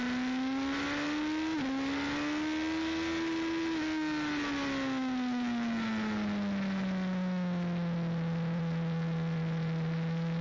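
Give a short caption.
A race motorbike's engine heard from on board, its pitch rising and falling smoothly as the rider works through the corners.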